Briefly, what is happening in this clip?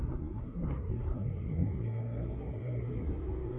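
Car engine and road noise heard from inside a moving car.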